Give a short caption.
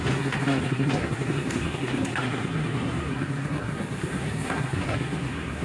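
Diesel power pack of a hydraulic static pile driver running steadily under load, driving the hydraulic jacks that press the pile into the soil.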